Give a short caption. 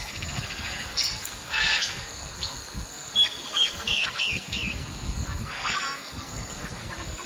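Birds calling: several short chirps and falling whistles, some close together.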